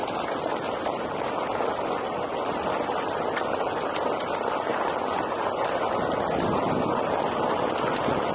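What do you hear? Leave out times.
Car tyres rolling over a loose gravel road.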